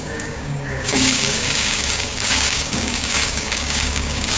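Dosa sizzling in ghee on a hot dosa griddle (tawa) as it is lifted and turned over with a steel spatula; a steady, faint frying hiss with light crackle, duller for about the first second.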